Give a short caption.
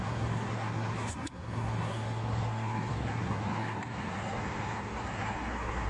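Steady din of heavy highway traffic mixed with the low drone of diesel freight locomotives moving slowly past.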